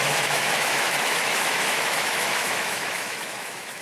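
A large congregation clapping. The applause is steady at first, then gradually dies away.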